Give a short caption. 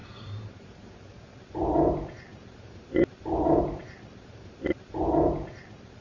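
Audio slowed to half speed: deep, drawn-out, growl-like voice sounds, ending in three separate low moans with a couple of sharp clicks between them. The on-screen captions take them for a spirit voice saying "let my wife hear" and "I am the true lord".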